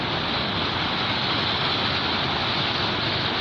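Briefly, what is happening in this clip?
Steady rush of wind over the microphone mixed with the wash of open sea and a boat's wake below.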